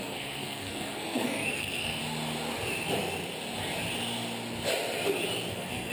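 Several electric 4x4 short-course RC race trucks racing, their motors whining up and down in pitch as they speed up and slow through the turns. There is a sharp knock about four and a half seconds in.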